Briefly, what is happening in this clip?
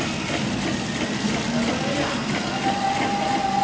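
DRC-65 cereal bar processing line running: a steady, continuous machine noise from its conveyor and drives.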